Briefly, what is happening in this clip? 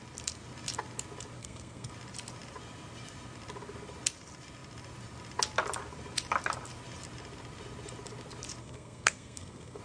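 Small screwdriver prying and scraping at the epoxy potting inside a small plastic camera housing: faint scattered clicks and scrapes.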